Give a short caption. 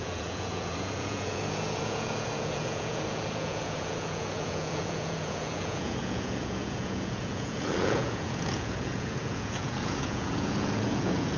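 Motorcycle engines running in a slow pack: the rider's own Honda CBR600F inline-four at low revs, with the other bikes close around it. The engine note stays steady, with small rises and falls in pitch, heard over a constant rush of noise on the helmet-mounted camera.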